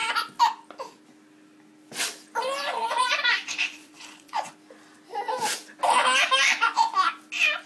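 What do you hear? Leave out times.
Infant laughing hard while being tickled, in three bouts with short pauses between them.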